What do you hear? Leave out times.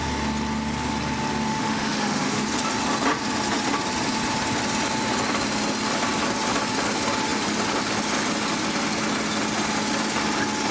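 Wirtgen W120F cold planer running steadily as it mills asphalt, its engine and cutter noise continuous.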